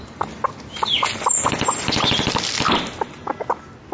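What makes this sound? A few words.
chicken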